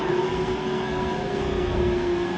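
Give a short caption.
Level crossing barriers being raised by their mechanism after a train has passed: a steady mechanical hum with a held tone and low rumble underneath.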